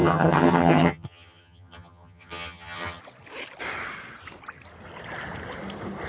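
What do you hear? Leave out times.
Sea and wind noise with people's voices on a beach.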